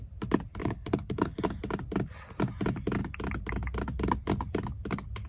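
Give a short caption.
Long fingernails tapping and scratching quickly on a Ford Mustang's leather steering wheel and interior trim, a dense run of light clicks and scrapes.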